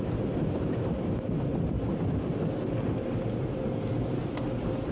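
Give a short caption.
Automatic car wash heard from inside the car's cabin: a steady rush of water spray and foam hitting the windshield and roof.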